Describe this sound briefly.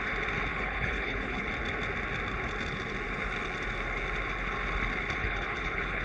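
Lionel model train rolling along three-rail track, heard from a camera riding on it: a steady rumble of wheels and motor.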